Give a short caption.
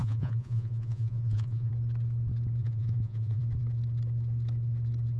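A steady low machine hum runs throughout, with scattered clicks, rattles and scrapes as a braided stainless-steel shower hose and fittings are handled.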